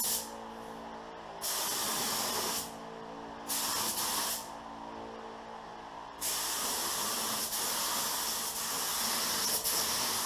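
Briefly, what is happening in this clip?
Pro-Tek 4000 HVLP gravity-feed spray gun spraying clear coat at about 28 PSI.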